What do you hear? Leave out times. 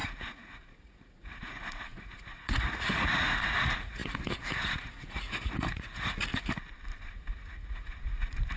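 Handling noise from a GoPro strapped to a dog: irregular knocks and rustling as the camera housing and mount bump and brush against the dog's fur while it moves.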